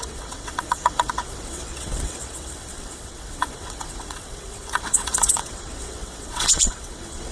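Great tit and blue tit pecking at rolled oats in a plastic bowl: quick runs of small dry taps of beaks on the oat flakes and plastic, with two louder knocks near the end.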